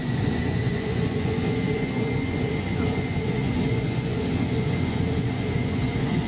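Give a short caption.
Jet airliner's engines heard from inside the cabin.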